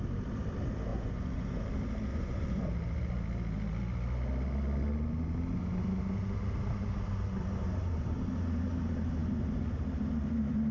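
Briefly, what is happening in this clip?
Motorcycle engine pulling up a climbing road, its note rising as it accelerates and dropping back several times through the ride.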